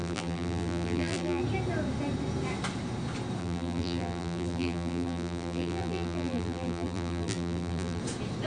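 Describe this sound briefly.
Diesel route bus heard from inside the cabin: the engine runs steadily with clicks and rattles from the interior.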